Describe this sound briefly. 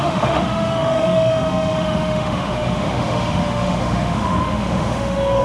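Running sound of a Keisei new AE-series train heard inside the passenger cabin: a steady rumble of wheels on rail, with the motor whine slowly falling in pitch as the train slows.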